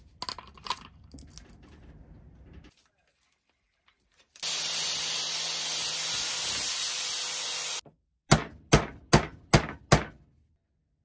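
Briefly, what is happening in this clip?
Angle grinder with a flap disc running and grinding on steel in two spells.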